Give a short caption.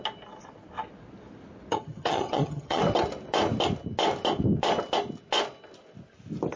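Hammer tapping on a driver held over the contact-breaker cam of a Motobécane AV7 moped engine, driving the cam onto the crankshaft: about two dozen sharp knocks, often in quick pairs, each with a brief metallic ring.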